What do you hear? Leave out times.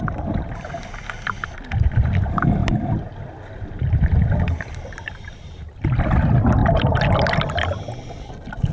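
Underwater sound of a scuba diver breathing through a regulator.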